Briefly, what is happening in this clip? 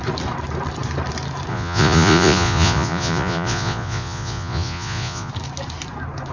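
Kitchen knife slicing through a raw salmon fillet on a cutting board, with soft handling noises and a few sharp taps of the blade against the board.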